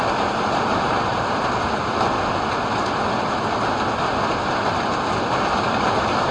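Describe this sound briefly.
Rain pouring down in a thunderstorm.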